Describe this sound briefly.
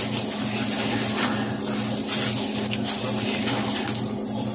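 Spatula folding and scraping thick, wet batter with cherries in a stainless steel bowl: soft irregular squelching, over a steady low hum.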